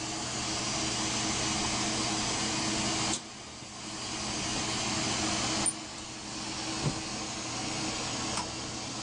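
Glassblowing torch flame hissing steadily, with a faint low hum underneath. The hiss drops sharply about three seconds in and swells back, and there is a click about five and a half seconds in.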